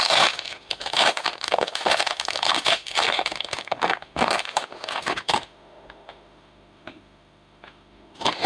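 Foil trading card pack wrapper being torn open and crinkled, a dense run of crackling rustles for about six seconds. Then near quiet with a few faint clicks, and another short burst of rustling just before the end.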